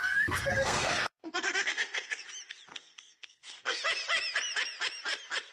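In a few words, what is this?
laughter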